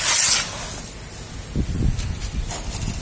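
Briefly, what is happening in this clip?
Wet sand being squeezed and crumbled by hand in a tub of muddy water: irregular squelches and sloshing.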